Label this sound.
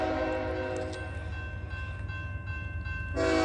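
train horn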